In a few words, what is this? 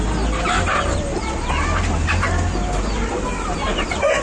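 rooster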